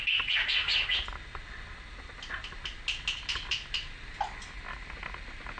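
Timneh African grey parrot making a quick run of short, high clicking chirps for about a second, then a second run of sharper clicks a couple of seconds later.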